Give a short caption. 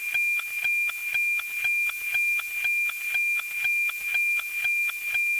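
NOAA 19 weather satellite's APT picture signal at 137.1 MHz, received on an RTL-SDR and played as demodulated audio.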